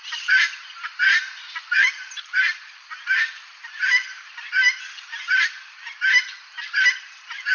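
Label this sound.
guineafowl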